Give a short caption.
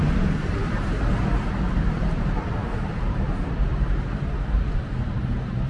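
City street traffic.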